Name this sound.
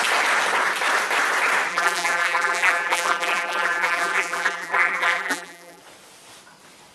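applause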